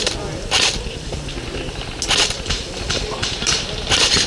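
Airsoft guns firing single shots: four sharp pops spaced irregularly, a second or more apart.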